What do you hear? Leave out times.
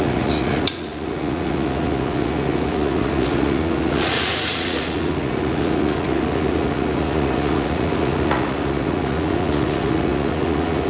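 Steady machine hum from the TIG welding setup running idle, with no arc struck.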